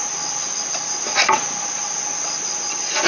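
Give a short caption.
Steady high-pitched insect trilling, with a handful of sharp knocks scattered through.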